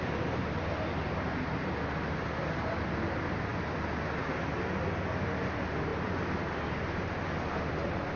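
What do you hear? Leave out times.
Steady, loud background noise with a low hum and the indistinct chatter of a gathered crowd.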